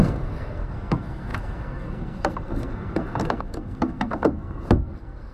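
Irregular sharp knocks and clacks over a low steady rumble: handling noise on a Kenworth semi truck's hood and cab as the driver opens the door. There is a dense cluster of knocks in the middle and a loud clack just before the end.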